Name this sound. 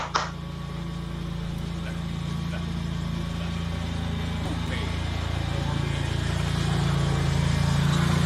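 engine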